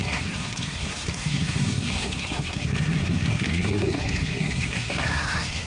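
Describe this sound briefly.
Water pouring from a pipe into an aluminium pot of chopped taro stems as they are washed, with a steel ladle scooping through the pieces.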